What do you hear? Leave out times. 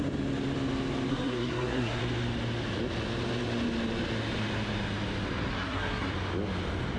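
Kawasaki Ninja ZX-10R's inline-four engine idling.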